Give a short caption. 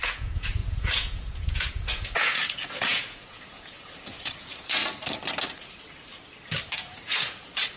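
Clatter of kitchenware and utensils being handled.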